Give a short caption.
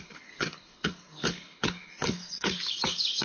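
Woodland sounds: birds calling.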